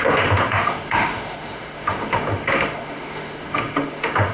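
Desk clamp of a monitor arm being fitted onto a desk edge, its parts clicking and knocking against each other and the desk as the clamp is slid into its last hook position: a quick run of clacks in the first second, then scattered lighter clicks.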